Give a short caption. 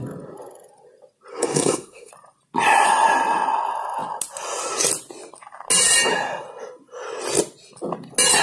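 Several sips of hot coffee slurped off a spoon, with breaths between them and the spoon clinking against a stainless steel mug.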